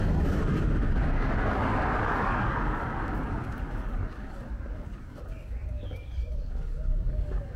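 Residential street ambience: a rushing noise swells and fades over the first few seconds, then it goes quieter with a few faint bird chirps.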